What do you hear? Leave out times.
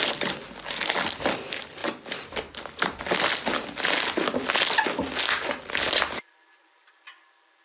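Hands squeezing and kneading a bowl of thick yellow slime, giving dense runs of short crackles and pops in repeated bursts.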